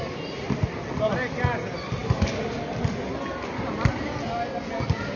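Basketball being dribbled and bounced on a concrete court, a series of irregular thuds, with players and onlookers calling out over them.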